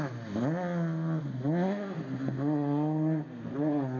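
Rally car engine revving hard, its pitch climbing and dropping back about four times in quick succession.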